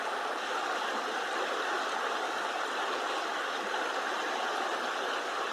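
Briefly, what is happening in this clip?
Steady rushing of a flowing creek, even and unbroken.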